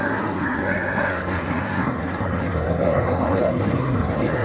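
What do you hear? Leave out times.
Several racing motorcycles lapping a road course together, a continuous overlapping engine sound with each bike's pitch rising and falling as it brakes and accelerates through the bends.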